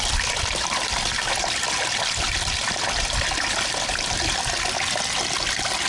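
Water trickling steadily, a continuous splashing hiss with no pauses.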